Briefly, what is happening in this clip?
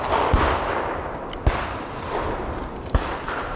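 Dry twigs and branches snapping and brush scraping as a person pushes through a thick thicket, with dry leaves crunching underfoot.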